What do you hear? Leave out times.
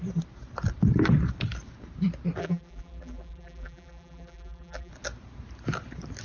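Cat biting and chewing a tennis ball.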